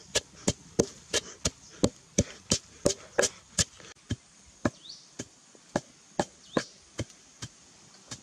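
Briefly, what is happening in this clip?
A pestle pounding coarse salt and chilies in a wooden mortar.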